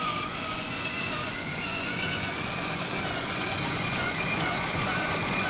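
Gmade GS02F Buffalo RC crawler's electric motor and gearbox whining as it drives over sand, the pitch wavering with the throttle. It grows slightly louder toward the end as the truck comes closer.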